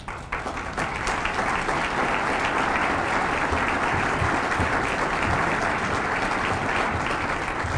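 Seated audience applauding, the clapping building within the first second and holding steady before easing near the end.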